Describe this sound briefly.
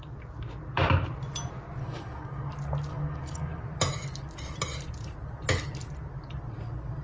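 Tableware clinks: a metal spoon tapping and scraping a ceramic plate as it scoops food, and a glass set down on a stone countertop. There are three sharp clinks.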